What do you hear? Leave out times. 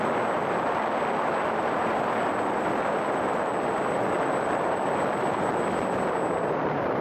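Air rushing over a Flyzone Switch RC plane's onboard camera in flight, a loud steady rush.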